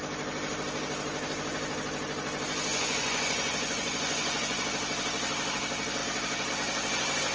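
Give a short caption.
Bandsaw mill running with a steady machine drone.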